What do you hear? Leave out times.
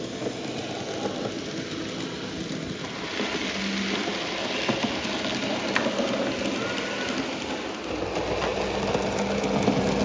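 Märklin miniclub Z-scale model trains running on the layout: a steady, hiss-like running noise from the tiny motors and wheels on the rails.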